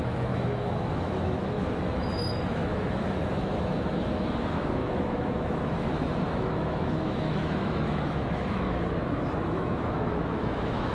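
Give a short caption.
Steady road traffic noise from cars driving past on a busy multi-lane boulevard, a continuous rumble and hiss.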